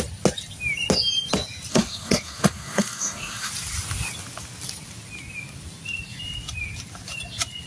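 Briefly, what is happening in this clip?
Cleaver chopping limes on a round wooden chopping block.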